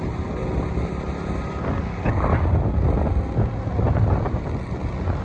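Running engine with road and wind noise from a vehicle moving along a road. About two seconds in there is a louder rush.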